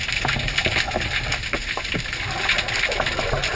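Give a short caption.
Underwater ambience picked up by a GoPro inside its waterproof housing: a muffled low rumble of moving water with frequent small clicks and crackles.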